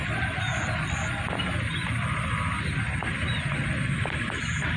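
Outdoor ambience: a steady low rumble with a few short sharp clicks, the loudest a little past four seconds in.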